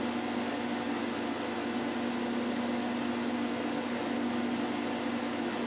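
Steady hum and hiss of a running fan, with a constant low drone.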